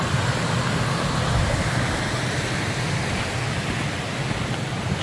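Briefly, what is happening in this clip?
Steady rush of a rocky stream, water running over and between boulders.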